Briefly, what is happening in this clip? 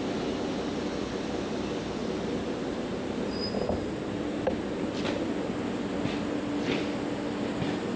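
Steady low hum with short high chirps and light clicks scattered through it.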